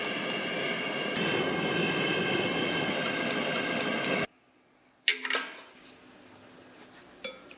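Gas forge burner and blower running with a steady, loud noise and a whine of several tones, which cuts off abruptly about four and a half seconds in. A moment later comes a single sharp metal clank that rings briefly.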